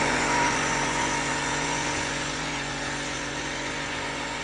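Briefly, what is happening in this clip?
ATV engine running at a steady pitch under load as the quad ploughs through deep snow.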